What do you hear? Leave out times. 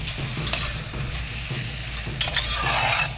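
A metal spatula stirs and scrapes okra and tomato paste around a pot as the vegetables fry and sizzle.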